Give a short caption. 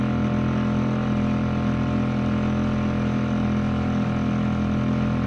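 Suzuki 2.5 hp outboard motor on a kayak running at a steady pitch.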